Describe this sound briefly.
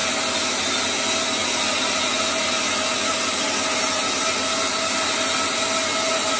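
Reliant 16-inch wood bandsaw running steadily while its 3/4-inch blade resaws a board of spalted maple: a continuous cutting noise with a faint steady tone over it.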